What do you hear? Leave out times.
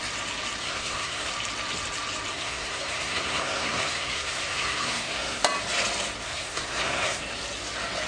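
Butter sizzling in a stainless-steel saucepan on a hot plancha, a steady frying hiss under the sweet potatoes.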